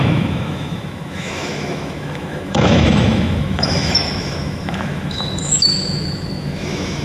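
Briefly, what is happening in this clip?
Three sharp thumps from a martial artist performing a kung fu form, each echoing in a large room, with a few short high squeaks in between.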